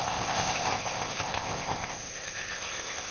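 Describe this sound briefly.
Steady high chirring of crickets throughout.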